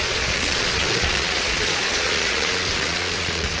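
Audience applauding steadily, an even wash of clapping.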